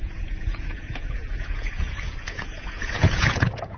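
A sea turtle splashes into the sea as it is let go over a boat's side, the splash coming about three seconds in, over a steady low rumble.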